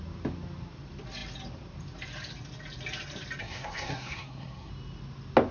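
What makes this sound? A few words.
pouring water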